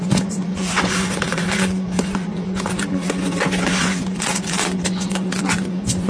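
Groceries handled and set down on a kitchen countertop: a plastic juice jug, a cardboard egg carton and plastic-wrapped packs of franks, giving scattered sharp taps and knocks with some rustling of packaging. A steady low hum runs underneath.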